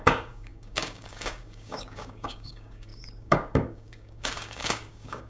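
An oracle card deck being handled and shuffled by hand: a run of irregular light card clicks and slaps, with a brighter flurry of shuffling near the end.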